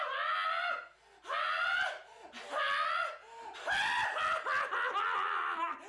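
A man laughing hysterically in high-pitched, shrieking bouts, about four of them with short breaks between.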